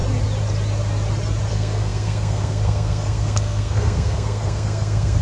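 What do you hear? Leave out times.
Steady low background rumble.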